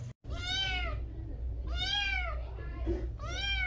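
A kitten meowing three times, each a high, rising-then-falling meow about a second and a half apart.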